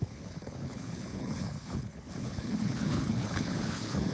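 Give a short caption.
Plastic saucer sled sliding down a packed snow run: a steady scraping rumble that grows louder as the sled comes closer.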